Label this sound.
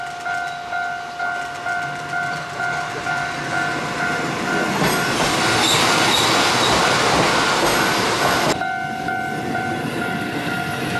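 level crossing bell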